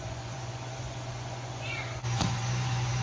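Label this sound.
hum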